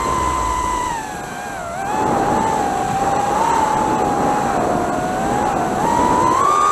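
Emax Tinyhawk Freestyle micro FPV drone's brushless motors and propellers whining, heard from a camera mounted on the drone, with a rush of air. The pitch holds high at first, then dips and wavers as the throttle changes. Near the end it climbs higher and then drops off sharply.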